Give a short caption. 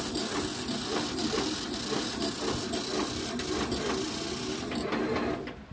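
Fully automatic agarbatti making machine running: a steady mechanical clatter of regular, rapidly repeating clicks.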